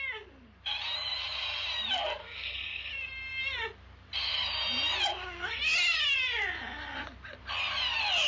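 Tabby cat yowling angrily, a string of long calls with sliding pitch, answered by a talking hamster toy that plays each yowl back in a higher, sped-up voice.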